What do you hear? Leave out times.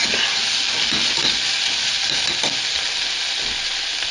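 Diced Hokkaido pumpkin and onion sizzling in olive oil in a stainless steel saucepan, with a metal tablespoon scraping and clicking against the pan as the pieces are stirred.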